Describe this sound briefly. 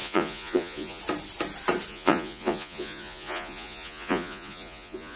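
Chopped onions, green chillies and curry leaves sizzling in oil in a stainless steel pan while a wooden spatula stirs them.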